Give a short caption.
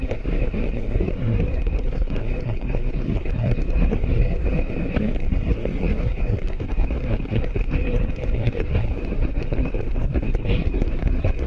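Motorcycle riding at a steady cruising speed: the engine running evenly under heavy wind rumble on the bike-mounted microphone.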